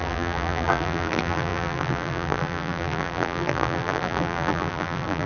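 Small boat's motor running steadily with a low hum, under an even rush of water noise with a few faint splashes.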